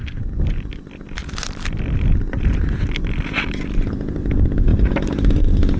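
Wind rumble and scattered clicks and scratches on the microphone of a small camera riding on a discus-launch glider while the glider is caught and handled. The rumble grows louder near the end.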